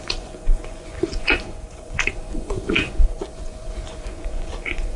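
Close-up chewing of a large bite of a McDonald's Gran Crispy McBacon burger with crispy bacon: short, irregular crunches and wet mouth clicks.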